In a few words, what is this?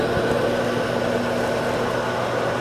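bandsaw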